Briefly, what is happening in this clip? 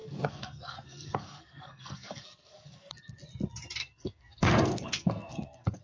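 Kitchen knife knocking and clicking on a thick wooden chopping board as small pieces are cut.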